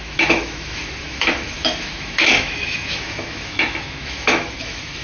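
Metal spoon scraping and clinking against a stainless steel pan while a dry vegetable stir-fry is turned over, about eight separate scrapes with a faint sizzle underneath.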